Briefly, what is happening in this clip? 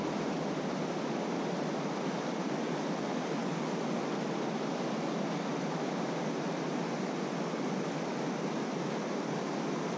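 Fast creek water rushing over a shallow riffle, a steady hiss.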